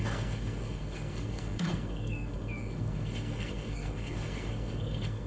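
Soft rustling of tissue paper as it is unwrapped from a plant cutting by hand, with one sharp click about one and a half seconds in and a few faint high chirps just after.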